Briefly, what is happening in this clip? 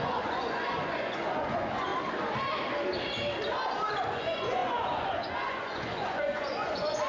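Gymnasium crowd chatter over basketballs bouncing on the hardwood court.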